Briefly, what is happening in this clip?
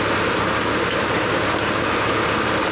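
Soup, noodles and toppings being scraped out of a plastic tray with a wooden spoon into a steel pot of broth, over a steady hum. Soft scrapes and faint clicks.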